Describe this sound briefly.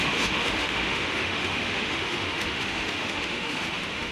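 OO gauge model train running on the track.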